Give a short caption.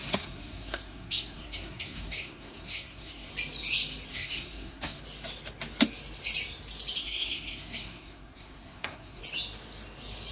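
Lovebirds chirping in a string of short, shrill bursts, with a few sharp knocks among them.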